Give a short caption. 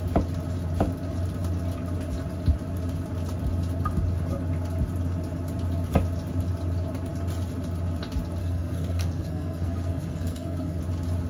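An onion being peeled and cut with a kitchen knife on a wooden cutting board: dry skin rustling and scattered sharp knocks of the blade on the board, over a steady low hum.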